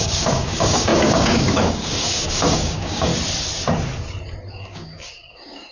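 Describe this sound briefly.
Whiteboard duster rubbing across a whiteboard in repeated back-and-forth strokes, wiping the board clean.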